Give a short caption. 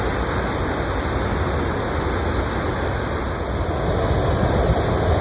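Ocean surf washing onto a sandy beach, a steady rush of breaking waves.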